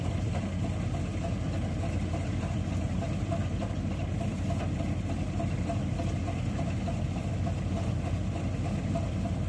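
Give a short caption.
Tractor engine running steadily while it drives a groundnut thresher, giving a continuous engine drone mixed with the thresher's churning.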